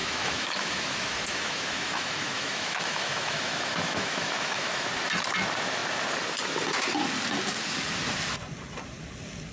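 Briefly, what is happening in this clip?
Beef sizzling as it grills: a steady frying hiss with a few sharp clicks and pops.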